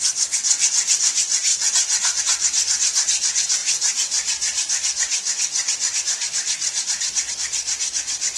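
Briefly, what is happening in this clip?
Hand drill friction fire: a red osier spindle spun back and forth between the palms, grinding into a cedar hearth board, a dry scratchy wood-on-wood rubbing in a fast, even rhythm.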